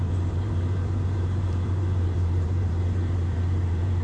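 VIA Rail F40PH-2 diesel-electric locomotive standing at the platform, its engine running with a steady low drone that does not change in pitch or level.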